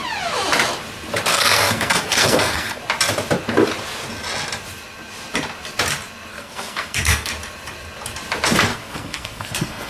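Metal forearm crutches handled as a person gets up from bed: irregular clicks and knocks with rustling of bedding, the sharpest click about six and a half seconds in. A falling creak trails off at the start.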